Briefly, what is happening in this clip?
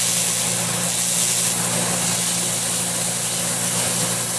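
Electric arc welding aluminum tubing onto an aluminum radiator: a steady hiss with a low, even hum underneath, unbroken throughout.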